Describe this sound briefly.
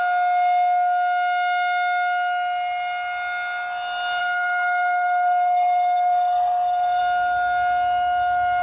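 Federal Signal 2001-SRN electromechanical siren sounding its Full Alert signal: one steady, unchanging tone, loud, that swells and fades slowly as the horn rotates.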